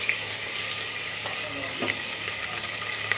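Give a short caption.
Sliced onions sizzling as they fry in hot oil in a cooking pot, with scattered clicks of a spoon against the pot as they are stirred.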